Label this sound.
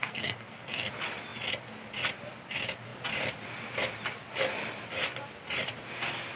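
scissors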